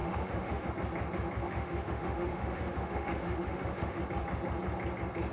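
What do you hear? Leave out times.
An engine idling steadily in the background, an even pulsing beat.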